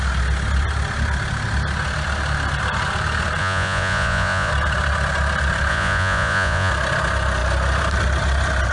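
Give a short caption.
Land Rover Defender 90's engine running as it drives slowly over rough ground, getting steadily louder as the vehicle comes up close.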